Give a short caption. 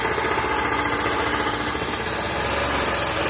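EVO 100cc paramotor's two-stroke engine running steadily at a loud, even level.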